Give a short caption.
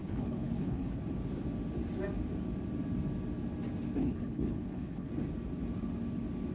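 Cabin sound of an EDI Comeng electric train on the move: a steady rumble of the traction motors and wheels with a constant hum, and scattered clicks and knocks from the track.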